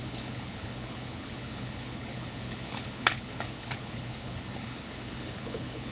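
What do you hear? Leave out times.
Steady hum and air noise of an electric pedestal fan running.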